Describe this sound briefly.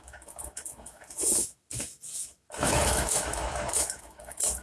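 Round painting board spinning on a turntable.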